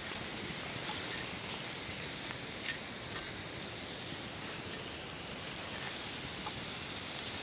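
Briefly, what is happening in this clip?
Mushrooms frying in a cast-iron skillet over a campfire: a steady high sizzle.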